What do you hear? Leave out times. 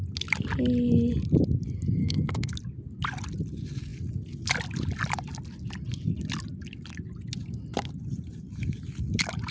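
A hand sloshing and raking through shallow water and sandy mud while digging for clams, with many small sharp splashes and drips over a steady low rumble.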